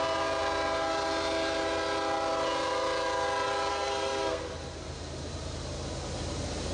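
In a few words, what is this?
train horn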